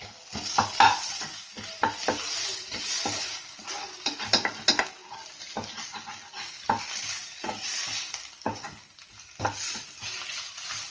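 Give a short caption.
Potato cubes sizzling as they fry in a thick spiced onion-tomato masala in a nonstick pan, stirred with a wooden spatula that scrapes and clicks against the pan.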